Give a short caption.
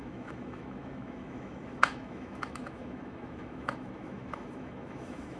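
Scattered sharp clicks and taps of a plastic RC car remote controller being handled as its battery compartment is opened, over a faint steady hum.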